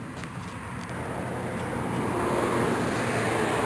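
Steady rushing noise of a distant passing vehicle, growing gradually louder and then cutting off sharply at the end.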